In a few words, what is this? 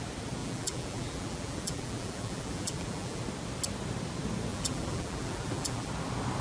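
clock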